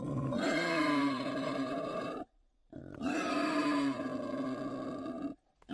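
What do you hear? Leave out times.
Wild boar calls.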